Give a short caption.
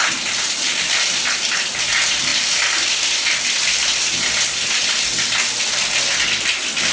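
Water gushing out of the opened element port of an electric storage water heater and splashing steadily onto a tiled floor as the tank is drained during servicing. The water carries sand and sediment from inside the tank.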